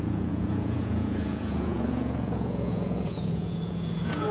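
Speedboat engine running hard at speed, with a steady low drone and a thin high whine that slowly falls in pitch over a few seconds.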